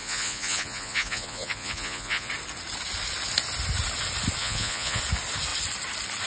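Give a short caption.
Water jet from a garden hose spray gun hissing steadily as it hits a muddy mountain bike's cassette, chain and chainring.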